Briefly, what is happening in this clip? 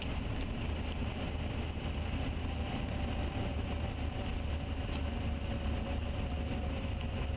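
Piston engine and propeller of a single-engine light aircraft running steadily, heard inside the cockpit as the plane rolls along the runway, with a faint tone that slowly falls in pitch.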